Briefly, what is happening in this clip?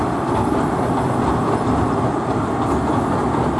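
Oigawa Railway Ikawa Line train, a Toby-liveried locomotive hauling red coaches, rolling across a steel truss bridge with a steady rumble and a held, high-pitched wheel squeal.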